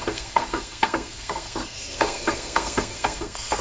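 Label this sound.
whisk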